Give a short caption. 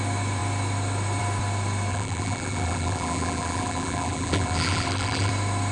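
Industrial sewing machine: its motor hums steadily.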